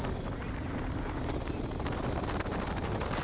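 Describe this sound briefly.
Motorcycle engine running steadily while riding along a gravel road, with road noise from the tyres.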